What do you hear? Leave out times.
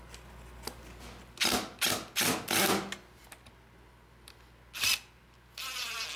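Cordless drill driving fine-thread pocket-hole screws into walnut.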